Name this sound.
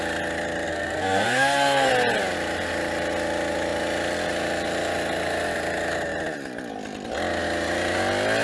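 chainsaw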